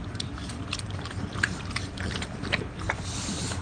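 English bulldog puppies lapping and licking from a stainless steel bowl: irregular wet clicks and smacks, with a brief hiss near the end.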